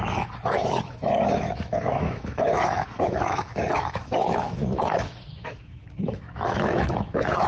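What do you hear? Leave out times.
Central Asian Shepherd dogs play-fighting, growling and snarling in quick rasping bursts, in three spells with short lulls between.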